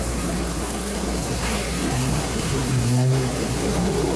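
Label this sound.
tram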